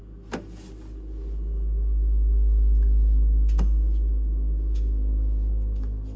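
Deep, ominous soundtrack drone that swells up about one and a half seconds in and holds, with steady humming tones over it and a few faint sharp clicks.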